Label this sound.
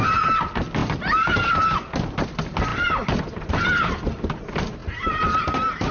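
door pounding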